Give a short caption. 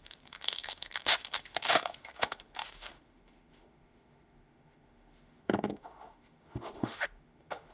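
Foil wrapper of a trading-card pack being torn open and crumpled by hand.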